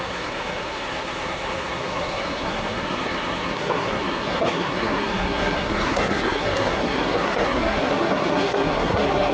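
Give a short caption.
Road-rail hydraulic excavator towing small flat rail trailers along the track: a rumble of wheels on rail that grows louder.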